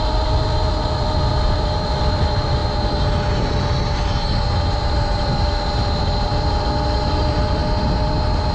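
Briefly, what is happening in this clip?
Home-built electric motorcycle's motor whining at a near-steady pitch while riding, over a heavy low rumble of wind and road noise.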